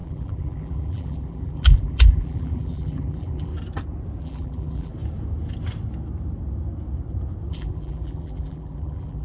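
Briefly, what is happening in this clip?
Ratchet with a hex bit socket working a plug on a Haldex coupling housing: scattered metallic clicks and clinks of the tool.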